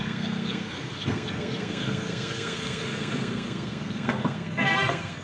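A steady low engine hum of a running vehicle. Near the end come a few sharp knocks as a water buffalo's hooves strike a truck's metal tailgate ramp, with a short pitched call or horn in between.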